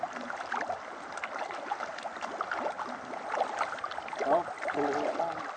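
Scattered small splashes and lapping of pond water, with a short distant call about four and a half seconds in.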